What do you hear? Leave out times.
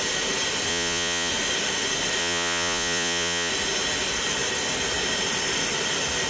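Dexter Power 1400 W wet-and-dry vacuum cleaner running steadily while its wand sucks sawdust and dirt off wooden floorboards: a constant rush of air with a high, even whine.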